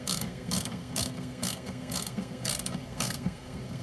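Hand ratchet wrench clicking in short bursts, about two a second, as it is swung back and forth to tighten the nut on a battery cable terminal.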